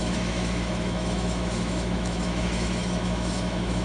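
Steady low background hum with no distinct clicks or knocks.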